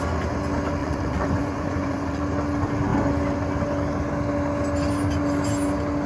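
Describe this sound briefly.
Liebherr 746 bulldozer's diesel engine running steadily.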